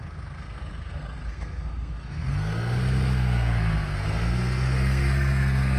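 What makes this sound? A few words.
SUV engine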